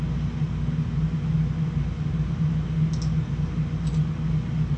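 Computer mouse clicking twice, about three and four seconds in, faint over a steady low hum.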